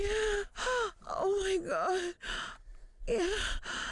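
A woman's breathy, high-pitched vocal moans and gasps, about five short ones, each held briefly and then bending in pitch, with a short pause near the three-second mark.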